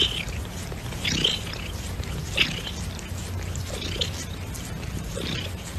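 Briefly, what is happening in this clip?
Domestic cat purring close up.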